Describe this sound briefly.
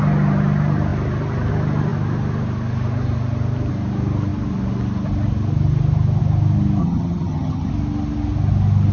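Low hum of vehicle engines, swelling and fading a few times.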